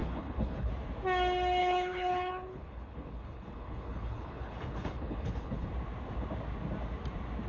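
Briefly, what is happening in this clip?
ICF passenger coach running at speed, heard from inside: steady wheel-and-rail rumble and clatter.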